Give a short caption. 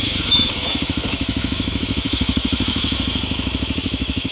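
Dirt bike engine pulling under throttle.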